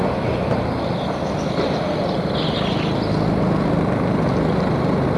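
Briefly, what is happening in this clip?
Onboard sound of a rental go-kart's small engine running hard, its pitch rising and falling as the kart accelerates and slows, with other karts running close by.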